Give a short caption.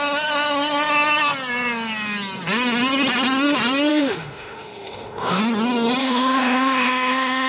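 Losi 5ive-T 1/5-scale gas RC truck's two-stroke engine being driven hard.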